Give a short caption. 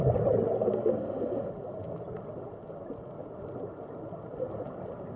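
Scuba diver breathing through a regulator underwater.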